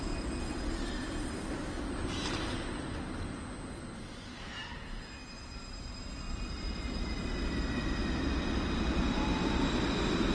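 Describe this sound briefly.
Alstom Citadis 302 light-rail tram running through an underground station: a loud, steady rumble of wheels on rail under the high whine of its traction motors.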